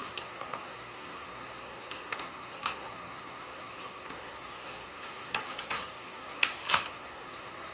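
Scattered light clicks and taps of screws and a screwdriver against a plastic thermostat plate as it is screwed to the electrical box, over a faint steady hum.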